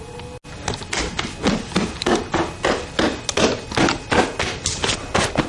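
A pat-down search: hands patting someone's clothing close to the microphone in a quick run of sharp taps, about four a second, starting about half a second in.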